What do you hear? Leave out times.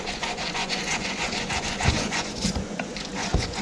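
Kitchen knife working back and forth under a redfin perch fillet to cut away the skin, the blade scraping along the skin and the wooden cutting board in a quick run of small rasping scrapes. The knife is not freshly sharpened, so the skinning goes slowly.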